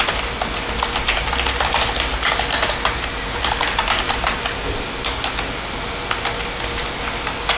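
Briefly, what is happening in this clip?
Typing on a computer keyboard.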